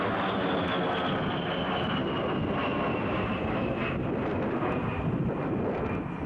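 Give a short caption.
A-10 Thunderbolt II's twin General Electric TF34 turbofans passing overhead: a loud steady jet roar with a high whine that slowly falls in pitch as the aircraft moves away.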